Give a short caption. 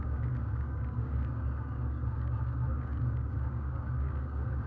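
Steady low rumble of road and engine noise inside a moving Mazda MX-5's cabin, at cruising speed.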